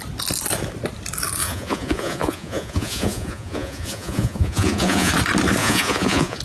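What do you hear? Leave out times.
Doritos tortilla chips being crunched and chewed close to the microphone, a run of irregular crunches.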